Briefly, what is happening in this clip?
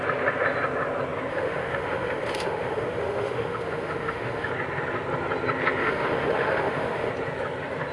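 Diesel engines of MLW locomotives hauling a freight train, heard from a distance as the train approaches: a steady engine hum that grows slightly louder, with a few sharp clicks.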